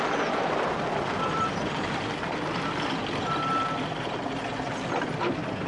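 Old 1930s saloon car's engine running as the car drives along and draws up. It gives two short high squeaks at about one and a half and three and a half seconds in, then a few sharp knocks near the end.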